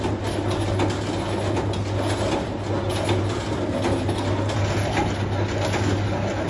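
Steady low electrical hum with a hiss and irregular light clicks and taps over it.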